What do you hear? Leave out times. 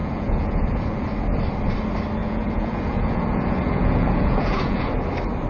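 Steady driving noise of a road vehicle at speed: engine hum and road rumble with a low drone.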